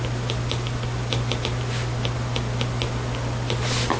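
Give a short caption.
A stylus tapping and clicking on a tablet screen during handwriting: a string of small, irregular clicks over a steady low hum.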